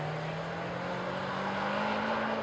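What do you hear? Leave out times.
Honda S2000's four-cylinder engine under hard acceleration on a cone course.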